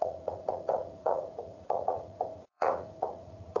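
Dry-erase marker tapping and scratching against a whiteboard while words are written: a quick, uneven string of short taps.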